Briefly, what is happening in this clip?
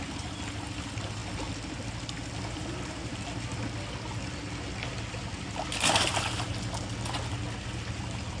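Water trickling and splashing at the shallow edge of a pond as a cast net is hauled in by hand.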